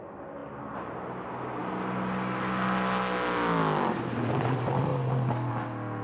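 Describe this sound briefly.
An LMP3 prototype's Nissan VK56 5.6-litre V8 at speed.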